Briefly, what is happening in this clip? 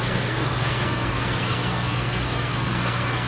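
Steady low machine hum with no change in pitch or level.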